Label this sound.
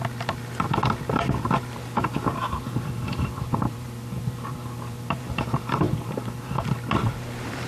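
clicks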